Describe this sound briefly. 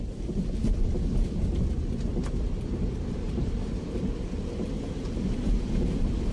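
Heavy rain on the roof and windscreen of a moving Daihatsu Terios, heard from inside the cabin over a steady low rumble of road and engine noise.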